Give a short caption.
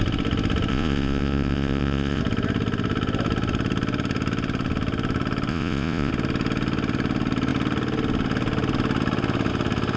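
Two-wheel walking tractor's single-cylinder diesel engine running hard and steady with a fast, even knocking beat, under load as it drags a sack-laden trailer through deep mud.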